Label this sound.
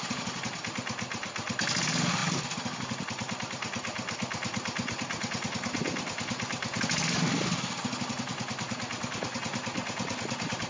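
motorcycle engine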